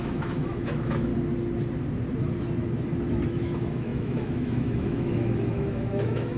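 Seoul Subway Line 8 train heard from inside the car, standing at a station with a steady hum from its onboard equipment. Near the end it starts to pull away, with a rising motor whine and a rush of noise.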